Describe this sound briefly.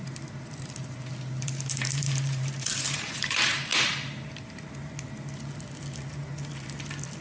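Utility-knife blade cutting into a bar of soap scored into a grid, the small cubes crackling and crumbling off in two spells.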